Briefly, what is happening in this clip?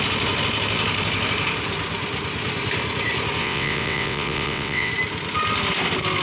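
Steady ride noise from inside a moving tricycle sidecar: a continuous rumbling and rattling.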